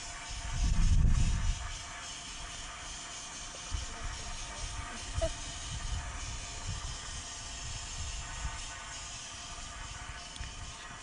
Johannesvorstadt, Erfurt, Deutschland - Die Nachtwanderer - Industrierohre
industrial pipes...walking and talking through the night...finding places and sounds...
wondering...remembering...